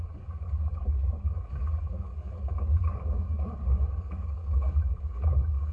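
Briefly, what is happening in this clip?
Wind buffeting the microphone in a deep, gusty rumble, over water rushing and slapping along a small trimaran's hull as it sails.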